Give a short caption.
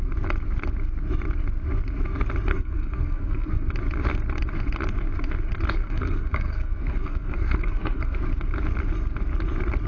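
Longboard wheels rolling fast over asphalt, heard from a GoPro mounted on the board, with wind rushing over the microphone.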